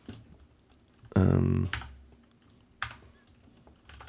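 A few scattered computer keyboard key presses and mouse clicks, with a short hum from a voice about one and a half seconds in.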